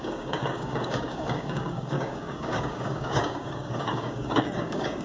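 Store cart rolling over a concrete floor, its wheels rattling steadily with a few sharper knocks.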